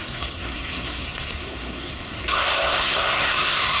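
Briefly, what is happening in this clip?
Battered chicken wings deep-frying in hot oil in a karahi: a loud, crackling sizzle.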